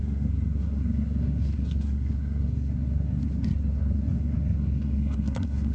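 Hyundai Elantra's 1.6-litre turbocharged four-cylinder GDI engine idling steadily, heard at the tailpipes, freshly started after a Seafoam intake-valve cleaning. A couple of short clicks sound about three and five seconds in.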